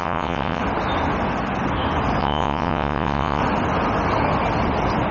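Steady low rushing outdoor background noise with no distinct event, and a faint short high tone about two and a half seconds in.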